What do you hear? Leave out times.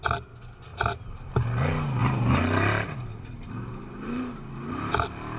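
Trophy truck engine revving hard as the truck passes close by.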